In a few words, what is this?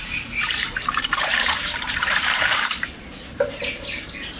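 water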